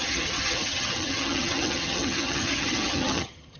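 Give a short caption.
Power drill spinning a socket on a long extension, driving a screw down into a generator's plastic housing: a short burst.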